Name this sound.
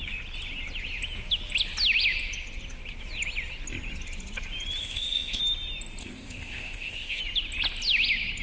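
birds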